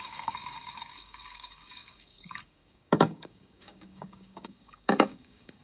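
Water poured into a stainless steel pressure cooker pot over soaked dried corn kernels: a filling sound with a steady pitch that fades out about one and a half seconds in. Then three sharp knocks, roughly two seconds apart.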